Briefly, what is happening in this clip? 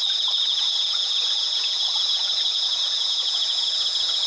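Dense chorus of autumn insects singing at night: several overlapping high, steady trills.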